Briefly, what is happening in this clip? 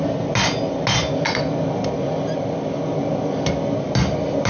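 Hand hammer striking a hot Damascus steel blade on an anvil while forging its point.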